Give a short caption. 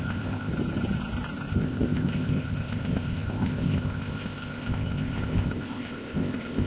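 A pack of racing karts' single-cylinder four-stroke engines (LO206 and clone) buzzing as they race through the corners and past.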